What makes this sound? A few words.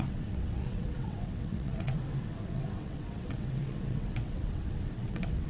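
mouse click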